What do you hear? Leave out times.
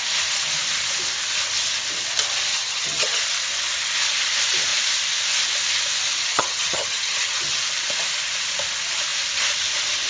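Chicken and shredded lemongrass stir-frying in a metal wok: a steady sizzle, with the metal ladle scraping through the food and a few sharp clinks against the pan.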